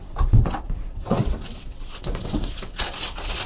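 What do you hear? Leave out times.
Cardboard card box being handled and opened.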